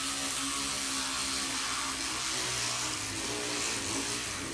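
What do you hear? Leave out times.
Milwaukee 12-volt 3/8-inch cordless ratchet with a brushed motor running continuously under load as it drives a lag screw into a wooden beam.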